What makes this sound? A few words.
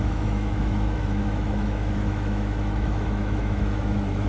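tractor engine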